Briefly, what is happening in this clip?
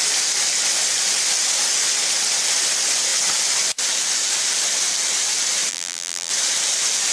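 Steady rushing hiss of falling and flowing water from the Bigăr waterfall's thin streams, running low after a long drought, and the shallow rapids of the river below. The sound is brighter toward the top and breaks off briefly a few times.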